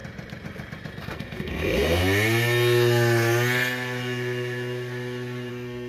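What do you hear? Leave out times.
Piaggio Quartz's 50cc two-stroke scooter engine running at a fast rattling idle.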